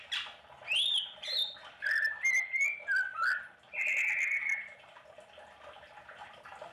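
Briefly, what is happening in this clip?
Cucak ijo (green leafbird) singing in bursts of quick, varied whistled notes mixed with harsh chattering calls.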